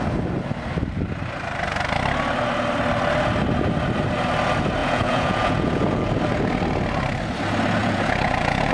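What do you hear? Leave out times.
CLAAS Talos 240 tractor's diesel engine running under load while its front blade pushes soil, with a higher steady tone that comes and goes several times.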